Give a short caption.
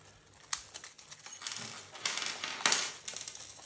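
Small clear plastic hardware bag crinkling as it is handled and opened, with small metal screws clicking against each other inside.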